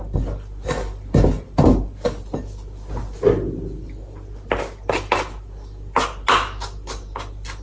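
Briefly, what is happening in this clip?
Wooden spoon stirring and scraping a dry, crumbly biscuit mix in a ceramic mixing bowl, with irregular knocks of the spoon against the bowl and short scrapes.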